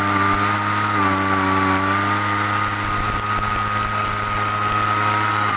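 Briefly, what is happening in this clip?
Kioritz DMD3101 backpack blower/fertilizer spreader's 31cc two-stroke engine idling just after starting.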